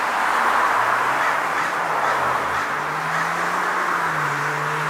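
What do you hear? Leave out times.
Steady background traffic noise that swells and fades.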